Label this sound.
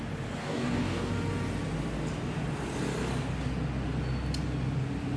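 motor vehicle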